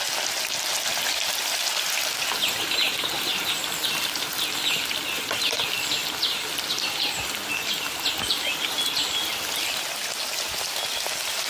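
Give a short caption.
Fish patties deep-frying in hot oil in a clay pot.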